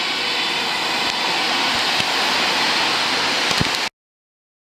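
Loud, steady rushing noise of road traffic passing close by, with no clear tones in it. It cuts off abruptly to silence about four seconds in.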